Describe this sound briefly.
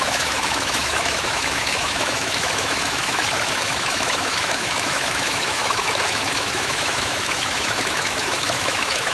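A woodland brook babbling steadily: water running over and around the sticks of a beaver dam, an even rushing trickle throughout.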